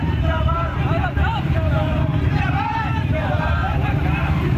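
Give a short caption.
A crowd's overlapping voices, shouting and talking, over a steady low rumble of motorcycle engines.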